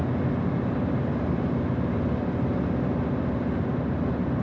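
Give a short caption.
Car travelling at freeway speed, heard from inside: steady tyre and road noise with a low engine drone.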